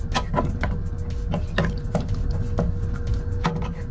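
Wooden spoon stirring chicken pieces in broth in a stainless steel pot: the liquid sloshes, and the spoon knocks sharply against the pot several times, over a steady low hum.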